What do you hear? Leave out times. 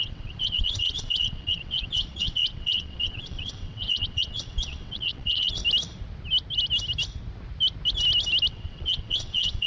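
Rain quail calling: loud, short, high metallic notes repeated in quick runs with brief pauses between runs, over a steady low background rumble.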